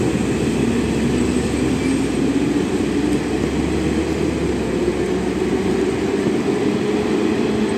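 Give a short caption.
ЭТ2М electric multiple unit train running along the station track, a steady rumble of wheels and motors.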